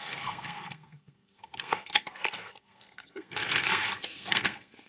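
Plastic toy car's wheels rolling and rattling across a wooden tabletop in two spells of about a second each, with a few light clicks in between.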